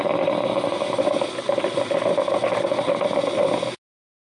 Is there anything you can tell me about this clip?
turn on the coffee maker
coffee, cafetera, maker